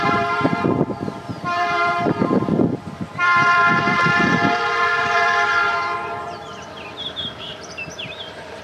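Approaching train's locomotive horn sounding three blasts, long, short, then a long loudest one that fades out. This is the horn signal for the grade crossing ahead. A few faint bird chirps follow.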